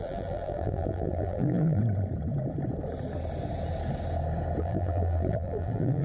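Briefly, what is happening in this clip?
Scuba regulator breathing picked up underwater.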